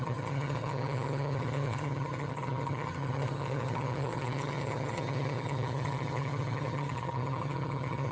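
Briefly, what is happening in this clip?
Handheld hair dryer running steadily, a motor hum under a wide rush of blowing air, as it is held over a long-haired cat.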